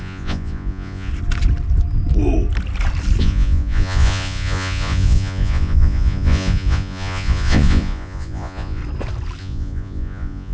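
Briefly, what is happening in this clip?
Water splashing and sloshing around a kayak as a hooked speckled trout thrashes at the surface.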